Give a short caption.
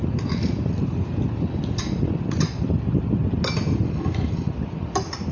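Metal forks clinking and scraping against ceramic plates as noodles are eaten, about a dozen short, irregular clinks over a steady low background rumble.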